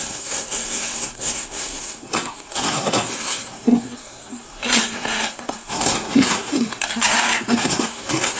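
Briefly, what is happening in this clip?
Dry dog kibble being scooped out of a plastic bag and poured into a clear pet-food jar. The plastic bag crinkles and the kibble rattles and clatters in irregular bursts.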